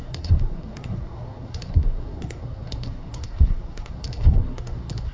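Computer keyboard and mouse clicks at an irregular pace, with four dull low thumps on the desk, the loudest sounds.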